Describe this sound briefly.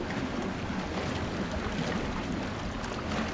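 Small sea waves washing and lapping against rocks at the water's edge.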